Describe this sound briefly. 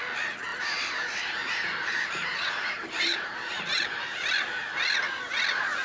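A continuous chorus of waterbirds calling, geese among them, with many short calls overlapping.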